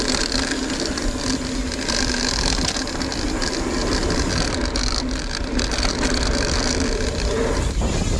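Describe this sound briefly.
Ibis Ripmo mountain bike riding down a dirt trail: wind rushing over the camera microphone and tyres rumbling on the ground in a steady, loud noise that briefly dips a few times.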